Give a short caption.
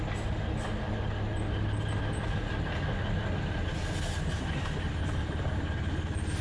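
Alishan Forest Railway narrow-gauge diesel train running, a steady low engine rumble throughout.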